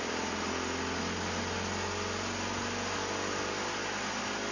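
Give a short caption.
MRE 224PH single-cylinder four-stroke kart engine running on an engine dyno during air-fuel tuning pulls.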